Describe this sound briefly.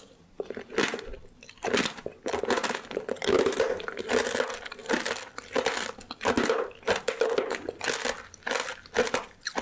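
Apricot tanghulu being bitten and chewed: the hard candied sugar shell crunches and crackles in dense runs as it breaks between the teeth, along with chewing of the soft apricot inside.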